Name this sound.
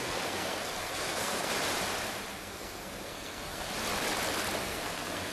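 surf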